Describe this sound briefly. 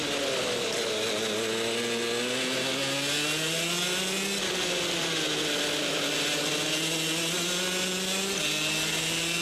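Rotax DD2 kart's 125cc two-stroke engine heard onboard at racing speed, its pitch dropping sharply as the driver brakes for corners and climbing again under acceleration, several times over.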